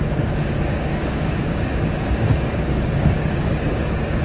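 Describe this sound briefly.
Steady low rumble of an idling vehicle heard from inside its cabin.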